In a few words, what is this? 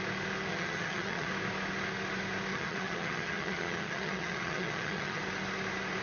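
hum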